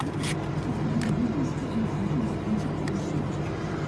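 Trading cards and clear plastic card holders handled and sorted by hand: a few short clicks and rustles in the first second or so, then quieter shuffling.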